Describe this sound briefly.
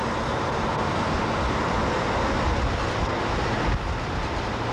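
Vehicle engines running, a steady noisy rumble of heavy traffic.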